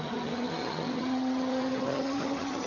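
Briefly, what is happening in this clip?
Nissan Skyline R34 GT-R's twin-turbo RB26DETT straight-six on a chassis dyno pull, its revs climbing steadily under load with a high whine rising alongside.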